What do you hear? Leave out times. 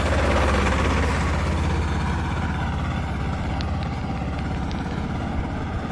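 Motor vehicle engine running close by in street traffic, a steady low rumble.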